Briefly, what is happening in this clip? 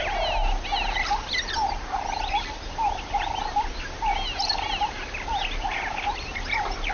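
Savanna birds calling.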